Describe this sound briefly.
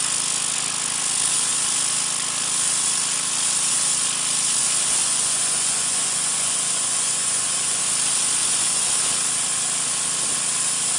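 Troy-Bilt 2200 psi pressure washer running steadily, its oscillating-tip spray hissing against concrete, with the engine's steady hum underneath.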